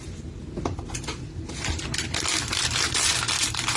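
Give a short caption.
Plastic wrapper of a Mosaic football trading-card cello pack being torn open and crinkled.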